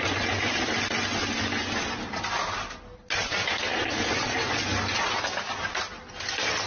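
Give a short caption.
Coin pusher machine: a continuous clatter of coins and plastic poker chips clinking and sliding against each other on the playfield, broken by a few brief silent gaps.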